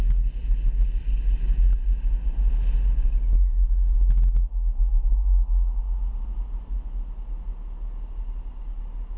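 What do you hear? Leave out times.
Road and wind noise from a vehicle driving, a heavy steady rumble.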